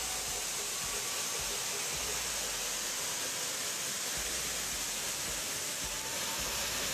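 Ananda Fireworks 'Sunrise' peacock-style fountain firework spraying sparks from its nozzles with a steady, loud rushing hiss.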